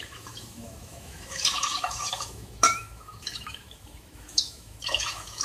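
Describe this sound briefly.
Water poured from a steel bowl into a pressure cooker of thick curry, splashing in several pours.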